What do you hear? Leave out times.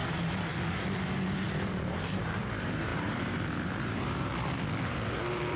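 Motocross bikes racing on a dirt track, several engines running at high revs and rising and falling in pitch as riders work the throttle.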